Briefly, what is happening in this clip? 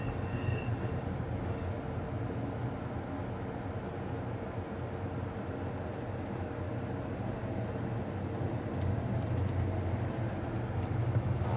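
Amtrak Coast Starlight passenger train running along the track, heard from inside its rear car.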